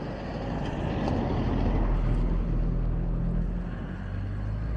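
A small sedan drives past on an asphalt lane. Its engine and tyre noise swell to a peak about one and a half seconds in as it passes, then a low engine rumble carries on.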